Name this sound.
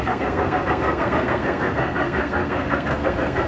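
model train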